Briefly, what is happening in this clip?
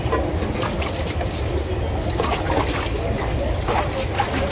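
Outdoor street-food stall ambience: indistinct voices and scattered light clinks and knocks over a low steady rumble.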